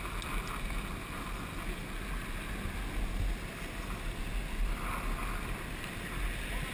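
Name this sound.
vehicle engine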